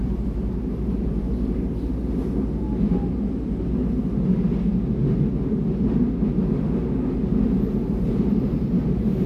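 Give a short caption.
Steady rumble of a Taiwan Railway EMU700 electric local train, heard from inside the moving carriage as its wheels run over the rails.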